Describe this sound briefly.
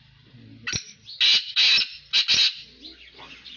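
A pet quail calling: soft, short high chirps come and go.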